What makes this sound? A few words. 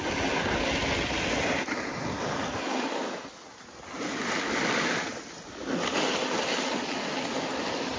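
skis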